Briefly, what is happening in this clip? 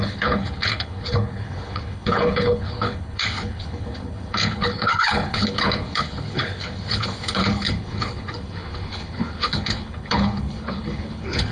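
Irregular metal clanks, knocks and scrapes as a steel Ford Mustang rear sway bar is manoeuvred by hand into position against the lower control arm, with a few short squeaks among them.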